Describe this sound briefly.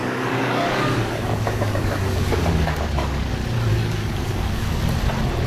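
Volkswagen Golf 7 GTI's turbocharged four-cylinder accelerating hard.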